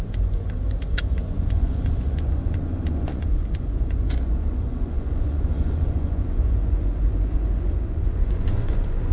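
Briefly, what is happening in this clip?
Mercedes 190D's 2.5-litre five-cylinder OM602 turbodiesel running while the car drives, heard from inside the cabin as a steady low rumble with engine and road noise. The engine note shifts a little as the car slows and pulls away again.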